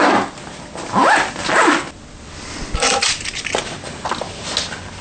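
Handling noise: a short rustle, then two quick rising zip-like pulls, then a few sharp clicks and faint ticks.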